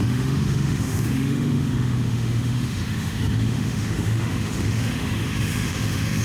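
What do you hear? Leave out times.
Antique tractor engine running under load while pulling a sled at a tractor pull, its pitch rising and falling.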